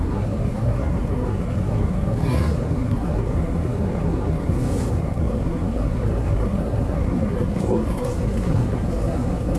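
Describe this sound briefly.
Diesel engine of a Nissan Diesel KL-JP252NAN city bus running steadily, heard from inside the cabin, with a low rumble and a steady whine.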